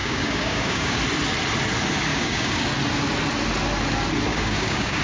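Rain falling steadily on a flooded street: an even hiss of rain and running water.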